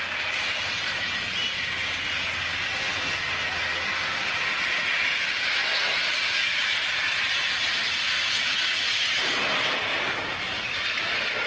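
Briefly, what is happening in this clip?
Steady vehicle noise: a low engine hum under a loud, even hiss.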